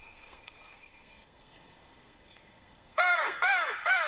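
Crow locator call blown by a turkey hunter: three loud, harsh caws in quick succession about three seconds in, each rising and then falling in pitch.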